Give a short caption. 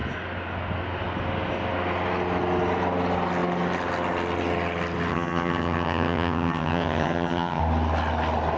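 Boeing 737-300's CFM56 turbofan jet engines running as the airliner rolls after landing.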